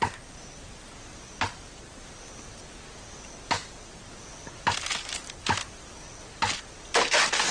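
A giant bamboo stem being chopped by hand: six sharp, single blows spaced a second or two apart, then a quick run of lighter knocks near the end.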